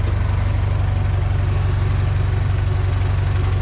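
Komatsu D31 bulldozer's diesel engine idling steadily just after starting, with an even low firing pulse.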